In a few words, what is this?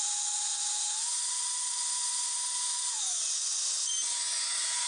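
air duster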